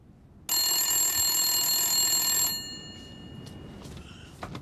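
Desk telephone's bell ringing once for about two seconds, followed by faint rustling with a couple of small knocks near the end.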